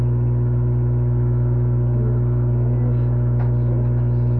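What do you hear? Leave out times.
Microwave oven running: a steady electrical hum with higher overtones, and a few faint clicks and knocks.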